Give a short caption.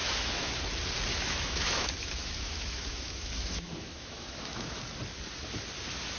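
Oil well blowout: oil and gas rushing out of the well under great pressure, a steady heavy rush with a deep rumble and spray falling like rain.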